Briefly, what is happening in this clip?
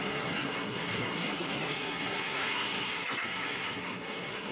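Seabirds calling over a steady wash of surf.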